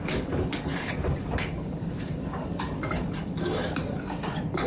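A metal fork clinking and scraping against a ceramic bowl and plate while food is picked up, in a scatter of light, irregular clicks.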